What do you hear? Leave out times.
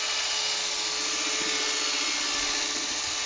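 Electric paddle mixer running steadily, its paddle churning thick plaster mix in a plastic bucket, with a steady motor whine.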